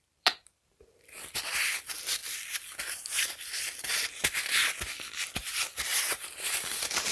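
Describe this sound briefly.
Hands rubbing together close to a clip-on microphone.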